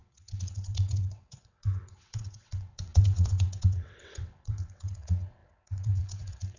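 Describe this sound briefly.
Computer keyboard typing, fast runs of keystrokes broken by short pauses.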